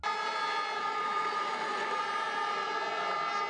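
A loud, steady, horn-like tone with several pitches held together. It starts abruptly just after the start and holds unchanged.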